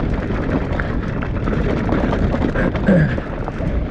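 Mountain bike rolling fast down a dirt trail: steady tyre noise on loose gravel and rock with a constant clatter of small knocks and rattles from the bike, and wind rumbling on the mic.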